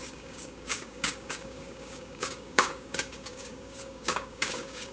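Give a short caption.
A tarot deck being shuffled by hand: an irregular, continuous run of soft card snaps and slaps.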